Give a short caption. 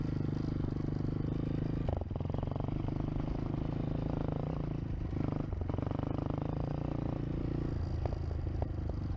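Honda CRF230F dirt bike's single-cylinder four-stroke engine running while being ridden, its note rising and dropping again and again as the throttle opens and closes.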